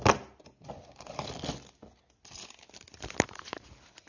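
Cardboard door of an advent calendar being pushed and torn open along its perforation: crinkling and tearing, with a few sharp cracks.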